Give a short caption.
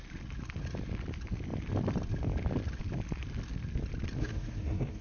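Wind buffeting the microphone of a camera riding on a moving bicycle, a low rumble that swells and eases, with the tyres crunching over a gravel trail and the bike rattling in quick crackling clicks.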